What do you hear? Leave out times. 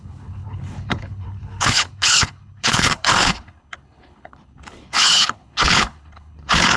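Power drill running in a string of short bursts.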